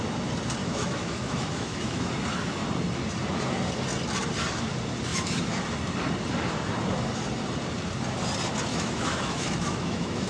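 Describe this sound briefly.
Sggrss container wagons of a freight train rolling past: a steady rumble of wheels on rail with irregular clacks over the rail joints.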